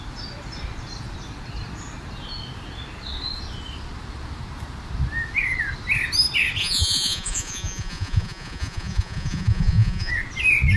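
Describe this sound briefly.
Songbirds singing in three spells of quick chirps and trills over a faint steady hiss.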